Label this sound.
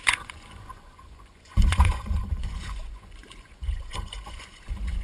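fish splashing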